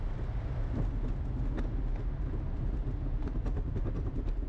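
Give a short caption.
Steady rumble of a ride over city pavement, with frequent rattles and clicks from a camera mounted on the moving vehicle.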